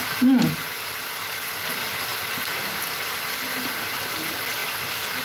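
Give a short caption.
Butter-and-sugar caramel with pineapple pieces sizzling steadily in a pan.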